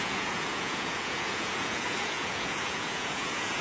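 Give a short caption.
Heavy ocean surf surging over and pouring off the edge of a concrete seaside pool platform.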